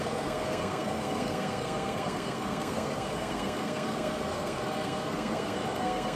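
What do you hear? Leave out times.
Large lathe running steadily, turning a long steel bar while a trepanning tool cuts a deep bore through it under coolant, close to breaking through. A continuous machine noise with a few held tones.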